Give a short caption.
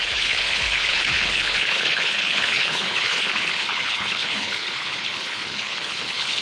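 Whole milkfish sizzling in hot oil in a wok as more fish are laid in.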